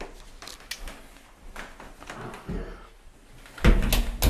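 Scattered clicks and knocks of people moving about and handling things, with a few louder thumps near the end.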